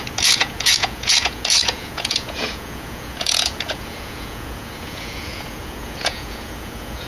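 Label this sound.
ratchet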